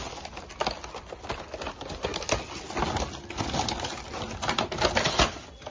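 Clear plastic wrapping and a plastic blister pack crinkling and crackling as they are handled and pulled apart, with many irregular sharp crackles.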